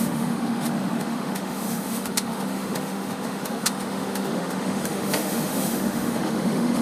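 Steady engine and road hum heard inside the cabin of a 2011 Honda Civic with automatic transmission, driving slowly, with a few light clicks.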